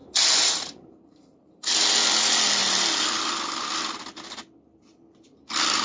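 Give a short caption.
Small battery-powered pumpkin carving saw buzzing against pumpkin rind in four bursts.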